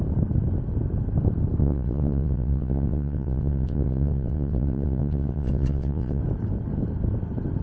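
Steady wind rushing over the microphone of a camera on a moving electric bicycle, a low, even rumble, with a couple of faint ticks near the middle.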